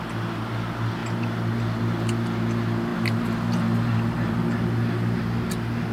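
A vehicle engine's steady low hum, swelling a little in the middle, over a light hiss, with a few faint ticks.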